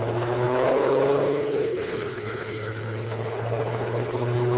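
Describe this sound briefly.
Supercharged Ford Mustang GT500 V8 engine running hard.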